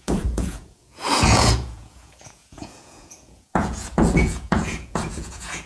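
Chalk writing on a blackboard: short scratchy strokes and taps in separate bursts, coming thick and fast from about three and a half seconds in.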